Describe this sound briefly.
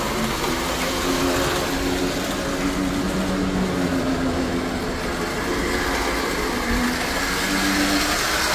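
Model train locomotive's electric motor running as the train circles the layout: a hum whose pitch wavers up and down, over a steady rushing rattle of wheels on track.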